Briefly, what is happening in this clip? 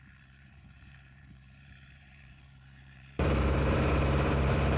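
International 844S tractor's four-cylinder diesel engine running under load while pulling a harrow, growing louder as the tractor approaches.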